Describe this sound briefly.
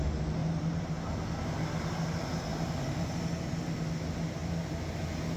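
Diesel railcar running, with steady running noise.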